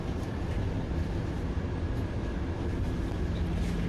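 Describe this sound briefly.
Inside a Scania GN 16 articulated city bus on the move: steady low engine and road rumble, with a few faint clicks and rattles.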